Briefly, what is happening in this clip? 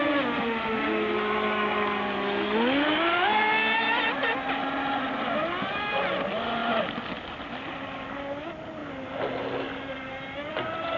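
Electric motors of two radio-controlled racing boats whining at high speed, their pitch rising and falling as the throttle is worked, the two tones overlapping.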